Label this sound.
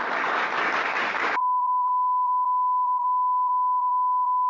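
test tone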